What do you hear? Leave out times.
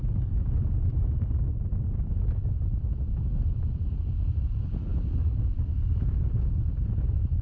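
Wind buffeting the microphone while riding a 2021 Sinnis Terrain 125 motorcycle, its 125 cc single-cylinder engine running underneath as a steady low rumble.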